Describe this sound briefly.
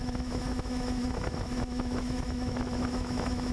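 Blade 350QX quadcopter's brushless motors and propellers humming steadily at a held pitch, heard close up from the camera mounted under the quad, with wind rumbling on the microphone.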